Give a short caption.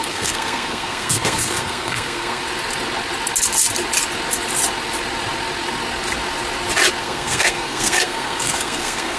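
Kitchen knife slicing and dicing a red onion on a plastic chopping board.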